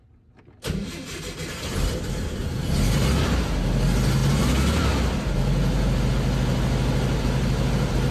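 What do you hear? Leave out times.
1954 Volkswagen Beetle's air-cooled flat-four engine on a cold start, heard from inside the cabin: a single click.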